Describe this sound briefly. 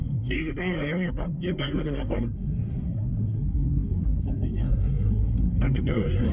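Steady low rumble of a car's engine and road noise inside the cabin, under men talking.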